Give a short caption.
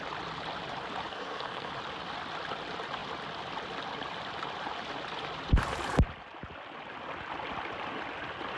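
Small rocky stream splashing and rushing steadily over boulders in a shallow cascade.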